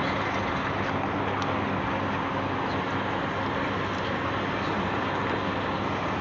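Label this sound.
machine hum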